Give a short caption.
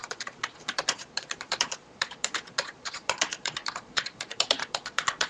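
Typing a short sentence on a computer keyboard.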